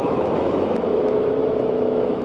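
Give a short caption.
Motorcycle engine running while being ridden, heard from the rider's seat over a steady rush of noise.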